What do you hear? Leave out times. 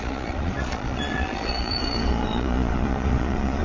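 London Underground District Line S7 Stock train drawing to a stop at the platform, with a low rumble and short high squeals from wheels and brakes.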